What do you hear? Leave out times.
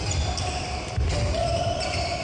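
Badminton doubles rally: sharp racket strikes on the shuttlecock at irregular intervals, with shoe squeaks and footfalls on the wooden court floor between them.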